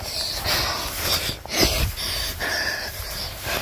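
A person breathing hard in repeated hissy breaths, about two a second, while moving quickly through tall grass, with the grass swishing. There is a low thump about two seconds in.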